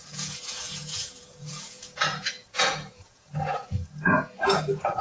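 A kitchen knife being sharpened: short scraping strokes of the blade, about two a second, in a steady rhythm.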